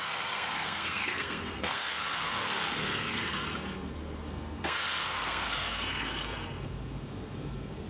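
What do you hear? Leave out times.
Makita 4328 jigsaw motor run in three short bursts, each starting abruptly and falling in pitch as the motor winds down.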